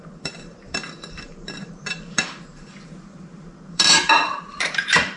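Kitchenware clinking: a glass dish tapped against a food processor bowl as flaked trout is tipped in, a run of light clinks, then two louder clinks about three and a half and four and a half seconds in as metal measuring cups are picked up.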